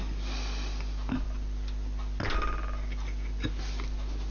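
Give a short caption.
A thin sheet-metal disc and an aluminium fixture handled by hand on a bench: the disc is laid over a centring pin and pressed down, giving scratchy rubbing and several sharp clicks and knocks. The loudest knock.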